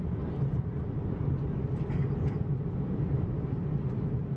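Steady low rumble of an Airbus A340-600 economy cabin in cruise, airflow and engine noise, with a few faint clicks about two seconds in.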